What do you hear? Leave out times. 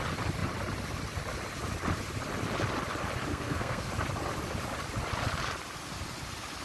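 Whitewater of a mountain stream cascading down a rocky chute: a steady rushing noise.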